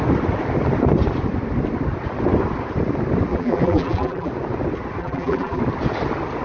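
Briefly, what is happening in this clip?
Wind buffeting the microphone: an uneven, gusting rush of noise.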